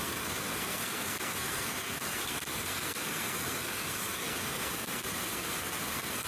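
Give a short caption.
Steady outdoor hiss of woodland ambience with a few sharp ticks scattered through.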